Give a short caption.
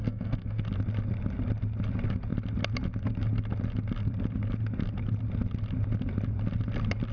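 Steady rumble of wind buffeting and bicycle tyres rolling over grass and dirt, picked up by a bike-mounted action camera, with scattered sharp clicks and rattles from the bike.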